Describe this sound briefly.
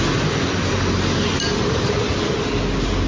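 A metal spoon and chopsticks clinking against a ceramic soup bowl as noodle soup is stirred.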